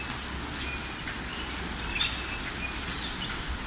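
Outdoor ambience: a steady low background noise with faint, short bird chirps scattered through it.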